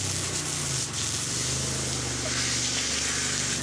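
Garden hose spraying water onto wet pavement: a steady hiss of spray. A low steady hum runs underneath.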